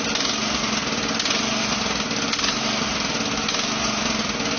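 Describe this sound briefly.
Kisan Kraft 200 cc power tiller's single-cylinder petrol engine running steadily, warming up with its carburettor freshly cleaned and the engine now starting and running again.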